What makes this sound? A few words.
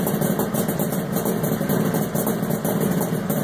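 motorcycle engine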